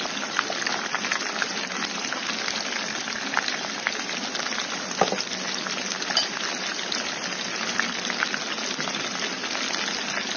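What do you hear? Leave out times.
Corn-flour-coated prawns deep-frying in a wok of hot oil: a steady, dense sizzle and crackle.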